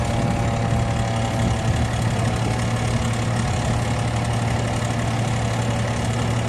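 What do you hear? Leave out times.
A fire engine's diesel engine draws near and slows, its note falling steadily.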